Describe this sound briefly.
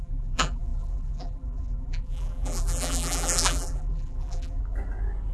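Chrome thermostatic bath mixer tap worked by hand: a click from the handle.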